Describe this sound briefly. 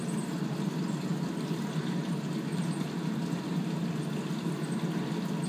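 Steady, even background rush of room noise with no distinct events.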